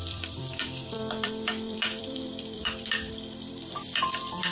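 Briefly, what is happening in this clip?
Chopped garlic and shallots sizzling in hot oil in a wok, with a wooden spatula giving many short clicks and scrapes against the pan as they are stirred.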